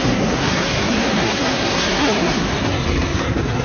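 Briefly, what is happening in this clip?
Wind buffeting the microphone of a moving motorcycle: a steady, loud rush with the bike's engine and tyre noise underneath.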